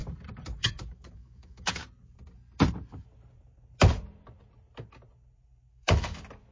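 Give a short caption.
Irregular metallic clicks, taps and clatter of hand work in a metal electrical disconnect box: a screwdriver on the terminals, wires being pushed and bent into place. A low steady hum runs underneath.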